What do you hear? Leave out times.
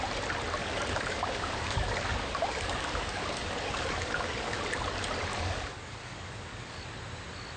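Shallow rocky stream babbling over stones.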